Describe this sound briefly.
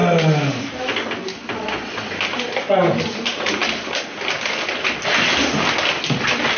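A man's voice in a small room: a few drawn-out exclamations that fall in pitch.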